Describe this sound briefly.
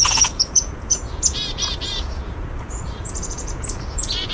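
Small songbirds chirping and calling: many short high chirps and a few quick runs of notes, over a steady low rumble.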